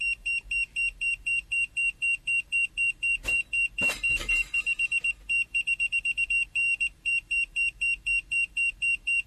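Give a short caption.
BSIDE X1 multimeter's non-contact voltage detector beeping.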